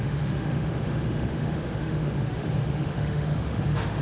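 Steady low hum and hiss of refrigerated display cases, with one sharp click near the end.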